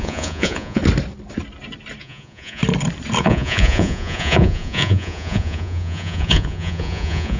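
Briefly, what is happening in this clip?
Irregular knocking and clattering of hard objects being handled.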